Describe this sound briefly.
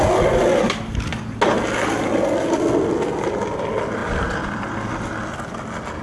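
Skateboard wheels rolling over rough asphalt. The rolling drops out briefly.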